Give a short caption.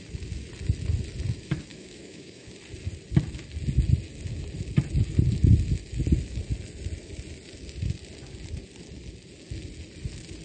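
Food sizzling in a pan on a portable gas camping stove: a steady hiss, with irregular low rumbles and a few light clicks.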